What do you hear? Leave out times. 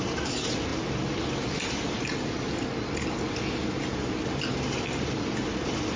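A person eating soup-soaked pancake with chopsticks from a ceramic bowl: wet chewing, with a few short, sharp clicks of the chopsticks against the bowl over a steady low background hum.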